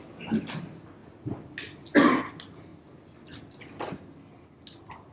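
A person coughing once, about two seconds in, with a few small clicks and knocks around it.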